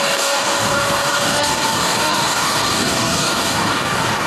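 Sur-Ron electric dirt bike's motor whining while under way, several high tones that sag slightly in pitch, over a steady rushing noise.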